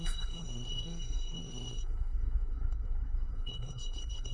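A car's parking-sensor warning inside the cabin, signalling obstacles close to the car: a steady high beep for about two seconds, then rapid pulsing beeps near the end. Under it runs the low rumble of the car on the move.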